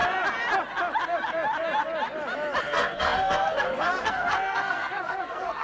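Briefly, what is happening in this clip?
A crowd of people laughing loudly together on cue in a group laughter exercise, many voices overlapping.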